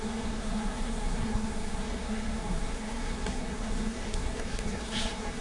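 Steady electrical hum with a faint hiss underneath, from the recording setup, with a few faint clicks in the second half.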